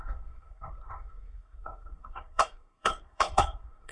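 Screwdriver unscrewing the screws of the screw-terminal block on a 3D-printer control board, a string of irregular small clicks and ticks, with a few sharper clicks in the second half.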